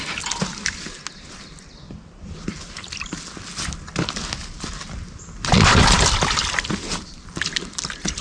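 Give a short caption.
A feral boar hog moving in a muddy, water-filled wire corral trap, with light rustling and scattered small noises.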